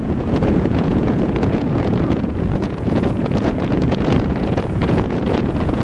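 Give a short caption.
Wind buffeting the microphone, a steady low rumble broken by frequent short gusty thumps.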